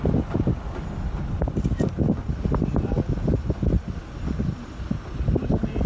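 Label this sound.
wind noise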